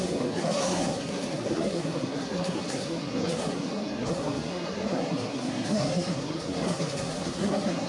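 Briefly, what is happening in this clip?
A Korail Nuriro electric multiple unit running at speed, heard from inside the carriage.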